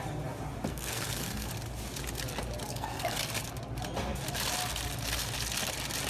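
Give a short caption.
Plastic toy packaging and blind bags crinkling and rustling as they are handled and lifted out of a shopping cart. The crinkling comes in several bursts over a steady low hum.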